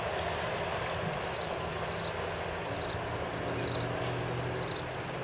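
MARC GP39H-2 diesel locomotive pulling its passenger train away under hard throttle: a steady low engine drone, with short high chirps repeating about once a second.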